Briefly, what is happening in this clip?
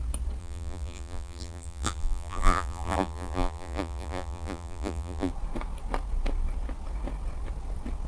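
Close-miked mouth sounds of eating a dense pressed chalk puck: crisp crunching bites and chewing with many small clicks.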